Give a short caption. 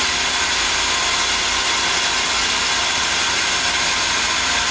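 Live-tooling spindle of a Mazak CNC lathe spinning an end mill through a tornado circle-milling pass in the air, not cutting metal: a steady, even whir with a constant hum.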